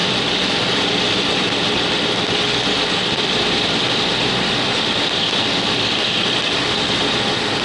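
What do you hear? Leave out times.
Steady hum of an idling car engine and fan, with a slow, regular low throb underneath.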